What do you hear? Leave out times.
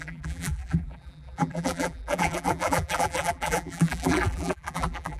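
Hand-held hacksaw blade sawing through a motorcycle lower fairing's air-door duct.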